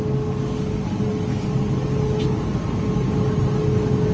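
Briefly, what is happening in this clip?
Steady background hum inside a grocery store: a constant mid-pitched tone over a low rumble.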